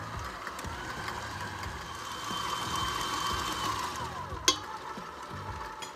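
KitchenAid Artisan stand mixer running with its wire whisk attachment, beating egg yolks, sugar and cornstarch: a steady motor whine. The pitch slides down about four seconds in, there is a sharp click, and the pitch climbs again near the end.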